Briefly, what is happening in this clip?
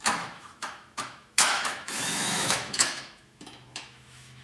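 Cordless drill with a Torx 25 bit backing screws out of a pickup tailgate.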